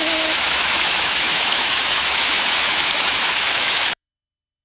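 Rushing water of a fast-flowing, swollen river, a steady loud hiss that cuts off suddenly about four seconds in. A brief call is heard near the start.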